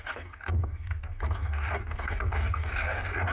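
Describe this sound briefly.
Seawater slapping and splashing against the nose of a stand-up paddleboard close to the microphone, with irregular sharp splashes of the paddle blade dipping in, over a steady low rumble.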